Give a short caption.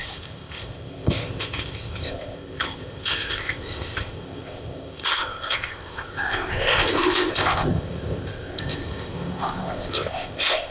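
Motorcycle drive chain and small metal fittings handled by hand: scattered light metallic clicks and clinks at irregular intervals.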